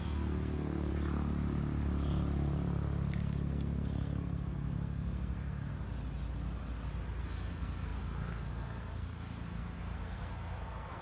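A motor vehicle's engine running with a low, even hum that swells about half a second in and then slowly fades away.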